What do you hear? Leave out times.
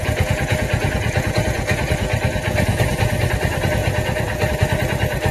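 Small motorcycle engine idling steadily, a low even rumble that runs on without revving.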